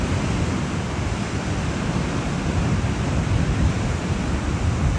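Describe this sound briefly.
Wind buffeting the microphone over the steady rush of ocean surf.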